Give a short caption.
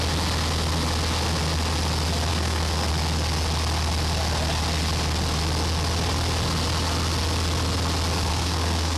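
A small aircraft's engine and propeller running steadily, with rushing air from flight, heard from a camera mounted on the aircraft: a loud, even drone with a constant low hum under a wide hiss.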